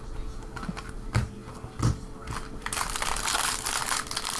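A few sharp clicks of trading cards being flicked through in the hand. From about three seconds in comes the dense crinkling of a foil card-pack wrapper being handled.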